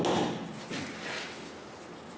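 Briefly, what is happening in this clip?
Red-headed hammer striking a differential carrier to drive it, with its bearing races and shims, into the rear axle housing.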